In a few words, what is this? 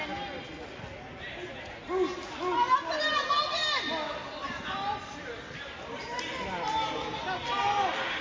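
crowd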